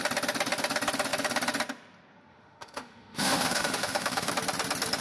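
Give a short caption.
Pneumatic impact wrench hammering as it tightens bolts during a locomotive wheelset change, the air supply reckoned too weak.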